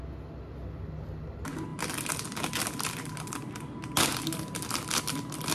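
Plastic snack packet crinkling as it is handled, starting about one and a half seconds in, with a few sharper crackles.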